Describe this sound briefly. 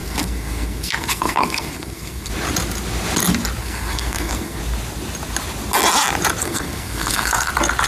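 Handling noise from small plastic and rubber cases being opened and worked by hand.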